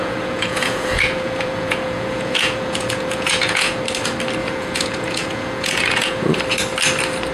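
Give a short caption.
Parts of a Bandai Soul of Chogokin GoldyMarg toy figure clicking and clacking as they are handled and fitted together.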